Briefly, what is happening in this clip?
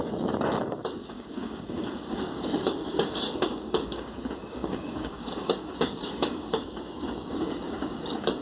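R32 subway train passing on an elevated track, its wheels clacking rapidly and unevenly over the rail joints over a steady rumble.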